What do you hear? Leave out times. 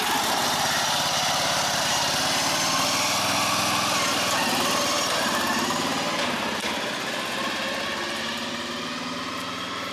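Racing riding lawn mower's small engine running hard as the mower takes off and speeds away.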